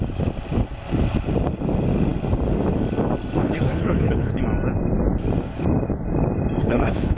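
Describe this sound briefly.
Chetra T-20 crawler bulldozer's diesel engine working under load as it pushes soil with its blade, with steady knocking and clatter from its tracks.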